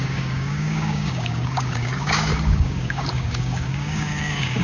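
Hooked catfish splashing at the surface beside the landing net, a few short bursts about halfway through. Under it a motor drones steadily, its low pitch wavering slowly.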